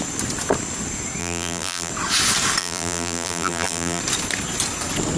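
Rustling and light knocks as leaves and sticks are handled on rocky ground, with scattered clicks and a louder burst of rustling near the end.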